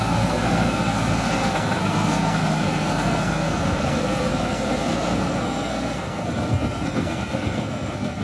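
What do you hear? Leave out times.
Farm tractor engine running steadily under load as the tractor drags a tilling implement through a flooded, muddy paddy.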